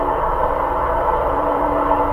Utena, Lithuania, bridge listening
small river evening listening through the railings of the bridge. recorded with geophone